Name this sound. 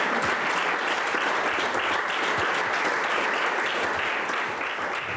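applause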